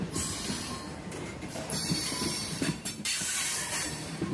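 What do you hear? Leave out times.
Freight train rolling through, cars clattering over the rails with steel wheels squealing in high-pitched whines as it crosses over onto another track. Wind buffets the microphone throughout.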